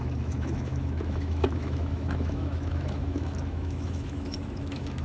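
Steady low engine hum, with scattered light ticks and one sharp tap about one and a half seconds in.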